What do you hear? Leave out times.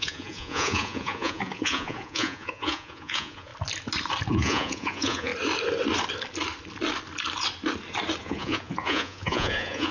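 Close-miked eating sounds: several people slurping broth and chewing boiled chicken and green onions, with many short wet clicks and mouth noises.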